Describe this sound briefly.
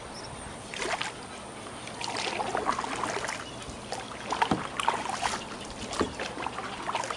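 Kayak paddle strokes.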